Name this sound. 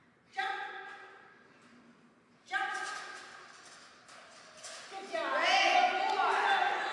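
voice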